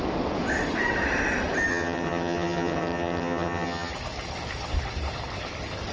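A rooster crowing once, about a second in, over a steady background hiss.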